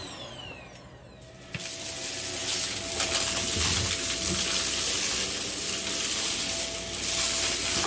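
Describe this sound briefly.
Hoover upright vacuum switched off.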